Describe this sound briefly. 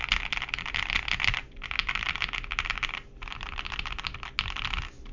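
Fast, continuous typing on a plateless studio kestra NUE custom mechanical keyboard with lubed, filmed FFFF switches on 57g springs and CRP keycaps.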